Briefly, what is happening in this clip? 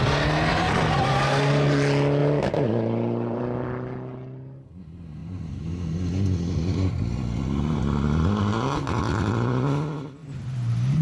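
Rally cars at full throttle on a gravel special stage, passing one after another: engines revving hard and dropping with each gear change and lift-off.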